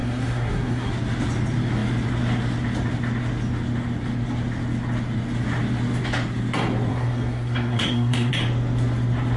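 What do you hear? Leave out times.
Stanley garage door opener, newly fitted with a replacement worm gear housing, running steadily with a low hum as it raises the door.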